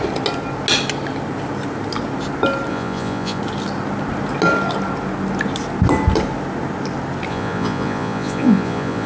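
Spoons scraping and clinking against ceramic bowls and plates as food is served and mixed, a few scattered sharp clinks, some with a short ring. Near the end, plastic starts to crinkle.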